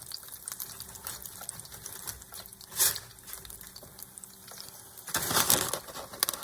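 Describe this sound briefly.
Chicken pieces deep-frying in hot oil: a steady crackle and sizzle of bubbling oil that eases off slowly.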